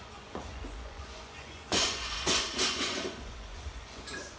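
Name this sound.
barbell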